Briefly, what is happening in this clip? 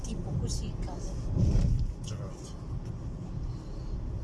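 Road noise inside a moving car: a steady low rumble from the engine and tyres.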